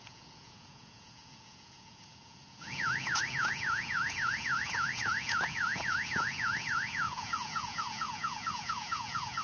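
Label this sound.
alarm siren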